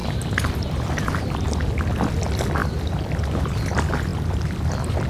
Langer See, river Dahme, near Grünau, Berlin - river side ambience
forest at lake Langer See, waves lapping gently at the bank, distant drone of a boat
(SD702, NT1A)
Berlin, Germany, 30 March